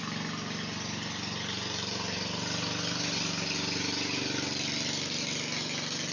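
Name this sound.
engine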